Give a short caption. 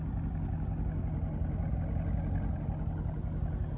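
Dodge Charger Scat Pack's 6.4-litre HEMI V8 idling steadily.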